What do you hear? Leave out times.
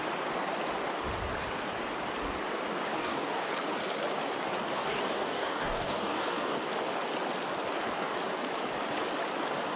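Steady rushing of the North Fork of the Virgin River flowing through the canyon.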